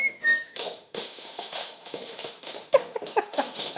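Small dog playing on a hardwood floor: two short high squeaks near the start, then scuffling and scratching, with a quick run of short grunting sounds in the last second or so.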